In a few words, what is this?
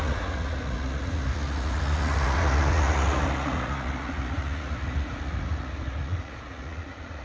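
car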